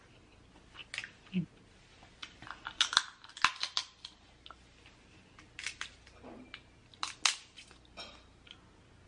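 Close-miked eating of king crab: chewing with wet mouth sounds, and scattered sharp crackles and clicks as the crab meat and shell are handled.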